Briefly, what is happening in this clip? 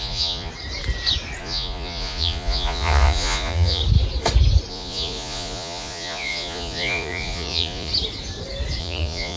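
Songbirds singing in a chorus of many short chirps and trills.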